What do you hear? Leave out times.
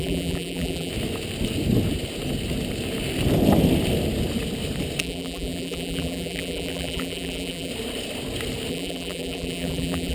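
Dog scooter's wheels rolling on wet pavement, with wind on the microphone.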